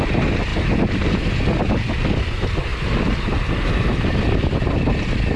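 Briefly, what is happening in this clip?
Wind buffeting the microphone of a camera on a moving rider, over a continuous rough rumble from the ride itself.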